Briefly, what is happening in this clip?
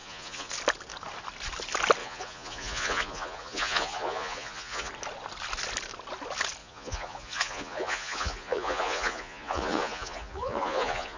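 Footsteps wading through a shallow, rocky creek, with irregular splashes and the knock of feet and gear on stones.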